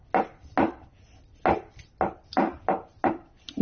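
Wooden rolling pin (belan) and round wooden board knocking in a string of short, sharp clacks, about two a second at an uneven pace, as a stuffed paratha is rolled out with a light hand.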